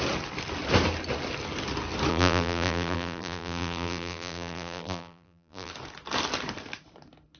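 Plastic Lego minifigure blind-bag packets crinkling as they are handled. The crinkling runs for about five seconds, stops briefly, then comes again in a shorter bout, followed by a few light clicks.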